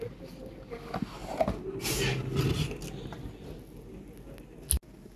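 Cardboard packaging being handled: a few light taps and scrapes, then a brief sliding, rustling scrape about one and a half seconds in, and one sharp click near the end.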